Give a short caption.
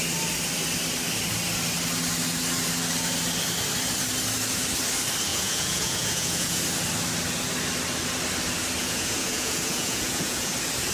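Spray wand at a truck wash laying foaming truck-wash soap onto a trailer's side: a steady hiss of spray. Under it runs a low machine hum that drops out briefly now and then.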